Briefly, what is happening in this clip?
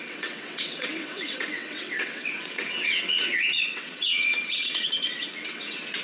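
Many small birds chirping at once: a busy chorus of short high chirps and quick warbled notes.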